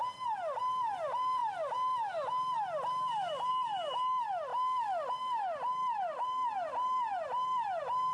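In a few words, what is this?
siren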